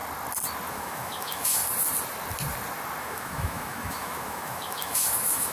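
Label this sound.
herbs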